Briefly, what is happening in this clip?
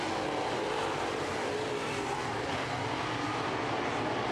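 Several crate late model dirt-track race cars running at speed, their V8 engines blending into one steady, loud drone.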